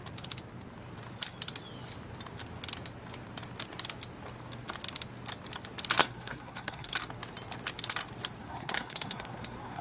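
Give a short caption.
Socket ratchet wrench clicking in short, irregular runs as a nut is backed off a bolt, with light metal clinks of the tools against the steel handle brace.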